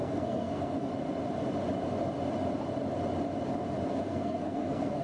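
Steady roar of a jet airliner in flight, heard from inside the passenger cabin: engine and airflow noise with a faint steady hum. It cuts in suddenly right at the start and holds even.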